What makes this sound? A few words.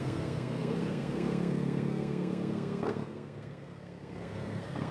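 engine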